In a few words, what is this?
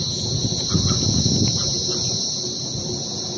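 crickets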